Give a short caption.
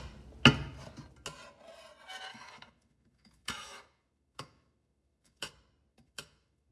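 Metal spatula scraping and clacking against a stainless steel frying pan as fried chicken wings are tossed in the sauce.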